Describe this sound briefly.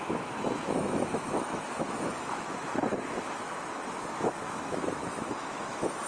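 Road traffic passing on a busy city street: a steady mix of car engines and tyre noise.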